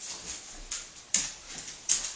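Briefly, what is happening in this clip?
A large dog's claws clicking and scraping on a ceramic tile floor in short, irregular steps as it walks about. The dog has trouble with its back legs.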